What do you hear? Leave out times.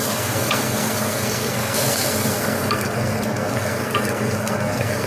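Pork belly sizzling in a hot frying pan, a steady hiss with scattered sharp pops, over a low steady hum.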